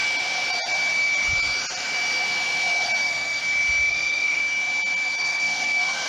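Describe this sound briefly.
Handheld hairdryer blowing steadily.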